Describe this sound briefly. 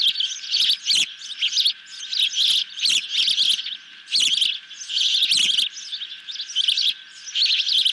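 Juvenile ospreys calling from the nest: a rapid, continuous series of high, piercing chirps and whistles with only brief pauses.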